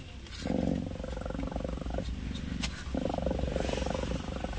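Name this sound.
cat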